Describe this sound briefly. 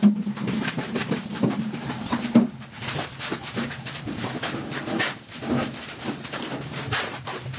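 Hand trowel scraping and tapping on a wet cement floor screed in quick, irregular strokes, with a pigeon cooing now and then.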